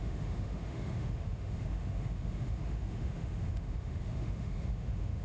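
Steady low rumble of a car driving on a snow-covered highway, heard inside the cabin: tyres on packed snow and the engine under way.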